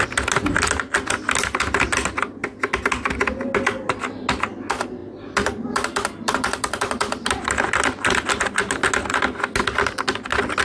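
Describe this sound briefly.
Rapid typing on a keyboard: quick runs of key clicks broken by short pauses, over a faint steady low hum.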